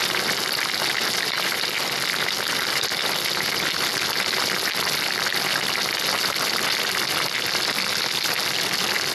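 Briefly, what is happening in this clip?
Pot of potato, carrot and ground beef soup boiling: a steady bubbling crackle with a few small ticks.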